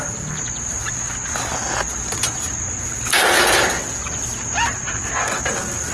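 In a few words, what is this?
copper pipe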